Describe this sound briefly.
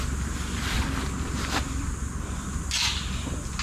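Footsteps: soft, irregular steps over a steady low rumble.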